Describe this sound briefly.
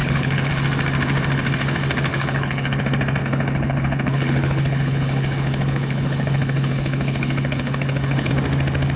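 Robinson R44 helicopter's piston engine and rotors running steadily as it hovers in and sets down on its skids.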